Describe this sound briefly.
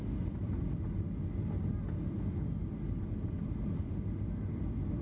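Steady low rumble of a Boeing 737's engines and airflow, heard inside the passenger cabin in flight.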